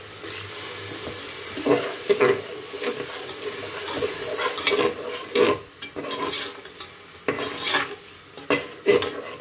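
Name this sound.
stirring pot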